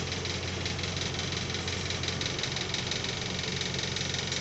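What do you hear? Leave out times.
Land Rover Series engine idling steadily, heard from inside the cab.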